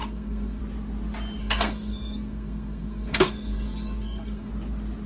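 Stainless-steel Instant Pot lid being twisted free and lifted off: two sharp clicks, about two and three and a half seconds in, each followed by brief high metallic squeaks, over a steady low hum.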